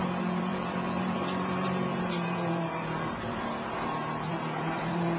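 Mini rallycross race car's engine heard from inside the car at speed, running hard at steady high revs; its note drops a little about halfway through and holds there. A few faint ticks sound between about one and two seconds in.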